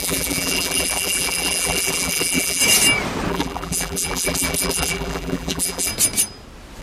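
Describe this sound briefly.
Abrasive stick scrubbing rust off an old axe blade under water.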